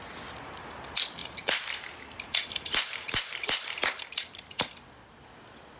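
Toy revolver firing nine sharp shots, puffing smoke: two shots half a second apart, then the rest at about three a second.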